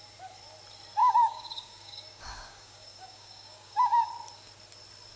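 Owl hooting in a forest ambience: two clear calls about three seconds apart, each a short rising double note, with fainter calls in between. A brief soft rush of noise comes near the middle, over a low steady hum.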